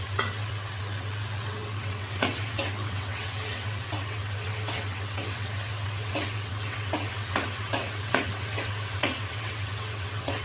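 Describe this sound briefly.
Onion-tomato masala with spices sizzling in oil in a metal kadhai, stirred with a metal ladle that scrapes and clicks against the pan, over a steady low hum.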